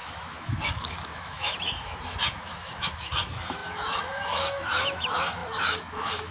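Muscovy ducklings peeping, many short high peeps overlapping one another in quick succession.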